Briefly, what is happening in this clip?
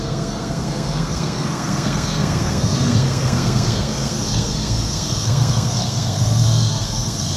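Steady chorus of insects chirring in a high-pitched band, with a few short clicks scattered through it.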